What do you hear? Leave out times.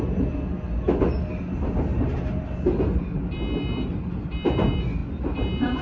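Shizuoka Railway commuter train running, heard from on board.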